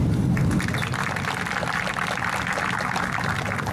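Audience applauding, the clapping coming in about a second in and going on steadily.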